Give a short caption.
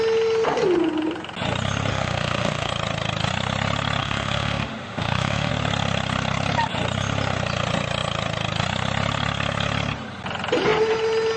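Tractor engine running steadily.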